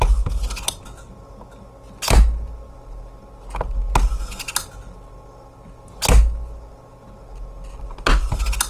Sound effects > Objects / House appliances
OBJOffc-Blue Snowball Microphone, CU Stapler, Top, Open, Close Nicholas Judy TDC
A stapler top opening and closing.
Blue-brand, Blue-Snowball, close, foley, open, stapler, top